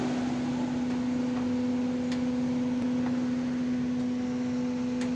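Hydraulic truck tippler machinery running with a steady, even hum at one constant pitch over a background rush, with a few faint clicks.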